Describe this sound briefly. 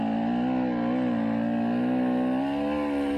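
Husqvarna TE300i two-stroke enduro motorcycle engine, heard close up, revving up and down with the throttle as it rides a dirt trail.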